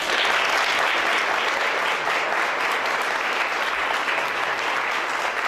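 Audience applauding: many people clapping, the applause building up at once and holding steady.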